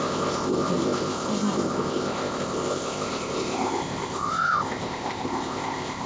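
Water gushing steadily from a pipe outlet into a ditch, a constant rushing. A short rising-and-falling whistle comes twice, once about four and a half seconds in and once at the end.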